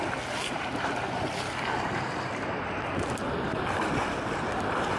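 Sea water sloshing and splashing close to a camera held at the water's surface: a steady churning wash with a few small splashes.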